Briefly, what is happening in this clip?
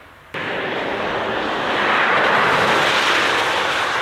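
Rimac Nevera electric hypercar passing at speed, heard as a rush of tyre and wind noise with no engine note.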